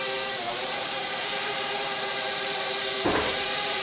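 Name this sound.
drone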